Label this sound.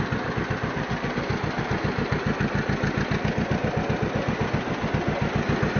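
tractor engine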